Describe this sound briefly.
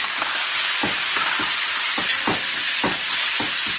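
Chicken pieces sizzling as they sear in hot oil in a large aluminium pot, with a spoon repeatedly knocking and scraping against the pot as the meat is stirred.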